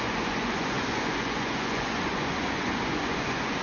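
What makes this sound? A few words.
room noise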